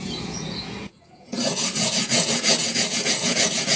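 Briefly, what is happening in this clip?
Hand-held steel wire brush scrubbed back and forth over a rusty steel cleaver blade, scraping off the rust in fast, dense strokes.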